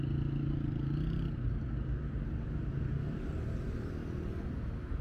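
Street traffic, with a motor vehicle's engine running close by as a steady hum that fades out about three seconds in.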